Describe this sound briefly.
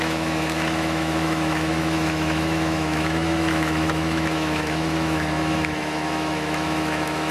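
Snowmobile engine running as the machine travels along a packed snow trail.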